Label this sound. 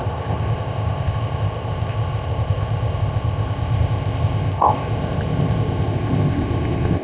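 syrup drop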